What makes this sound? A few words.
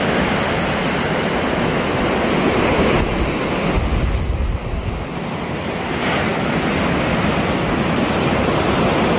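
ocean waves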